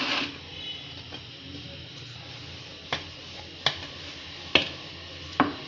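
Wooden rolling pin knocking against a wooden board while roti dough is rolled out: four sharp, faint knocks about a second apart in the second half, after a brief rustle at the start.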